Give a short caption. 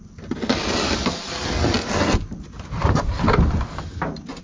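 Utility knife blade drawn through a Styrofoam insulation board in several separate scraping strokes.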